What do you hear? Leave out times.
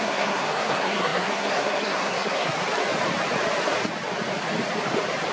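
Mountain river rushing, a steady, unbroken noise of flowing water.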